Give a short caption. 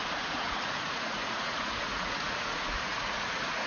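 Steady rush of water from a hot spring's small waterfall pouring into a rock pool.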